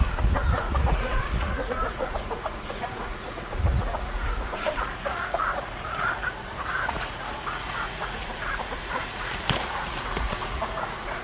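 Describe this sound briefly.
Chickens clucking and calling faintly in the background.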